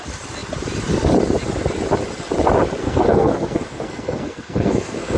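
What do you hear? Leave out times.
Wind gusting on the microphone over the sound of a boat on open water, in uneven rushing surges.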